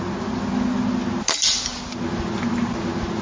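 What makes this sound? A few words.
air rifle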